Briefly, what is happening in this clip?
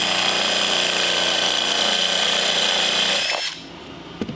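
18-volt cordless drill running at a steady high speed, its bit boring through the dried shell of a gourd.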